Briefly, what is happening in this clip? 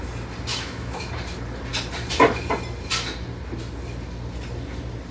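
Plastic bags and packages rustling as items are rummaged through and handled on a kitchen counter.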